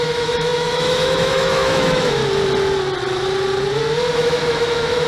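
A 5-inch quadcopter's four brushless motors and propellers whining in flight, as a close cluster of steady tones. The pitch sags for a second or two about halfway through as the throttle eases, then climbs back.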